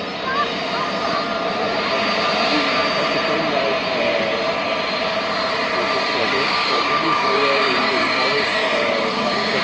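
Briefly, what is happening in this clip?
A Turkish Airlines airliner's jet engines whining as it taxis past.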